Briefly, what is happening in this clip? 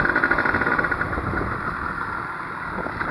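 Two dirt bikes running at a distance as they ride around: a Honda CR250 two-stroke and a small Honda CRF50, their engines revving up and easing off.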